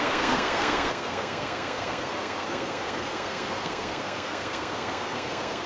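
Rushing water of a small stream cascading over rock slabs, an even hiss. About a second in it drops to a slightly quieter, steady rush.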